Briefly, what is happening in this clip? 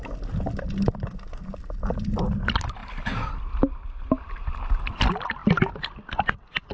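Muffled underwater water noise picked up through a camera's waterproof housing: gurgling and sloshing.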